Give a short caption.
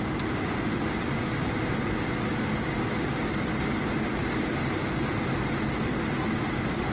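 Steady jet-engine and airflow roar heard inside the cabin of a Boeing 737-800 on final approach.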